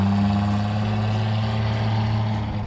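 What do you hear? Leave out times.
1941 Chevrolet 3/4-ton truck's engine pulling away under load through its upright exhaust stacks.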